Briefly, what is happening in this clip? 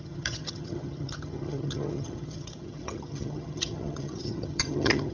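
Close-up mouth sounds of eating fried instant noodles: chewing and slurping.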